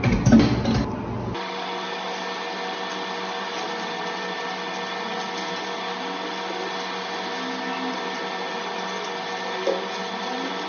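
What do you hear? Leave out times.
Metal stove burner grates clinking and knocking against a stainless steel sink.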